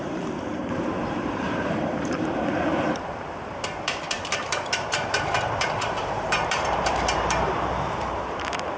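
Propane roofing torch burning steadily while a bitumen membrane is heated, with a run of sharp, irregular clicks from about three and a half seconds in.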